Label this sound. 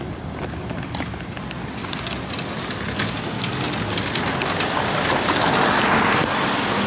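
car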